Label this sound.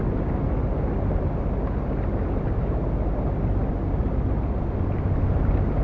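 rumble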